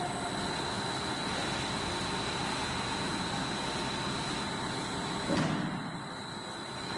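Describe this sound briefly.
Corn ring puff snack processing line running: steady machinery noise from the belt dryer and line.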